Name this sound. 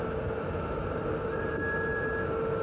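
electric locomotive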